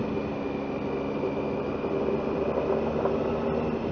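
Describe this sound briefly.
Motorcycle engine running at a steady speed, with wind and road noise, while riding.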